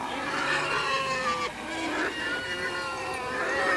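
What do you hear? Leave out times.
Pig-like squealing and grunting calls, a running string of pitched cries that rise and fall.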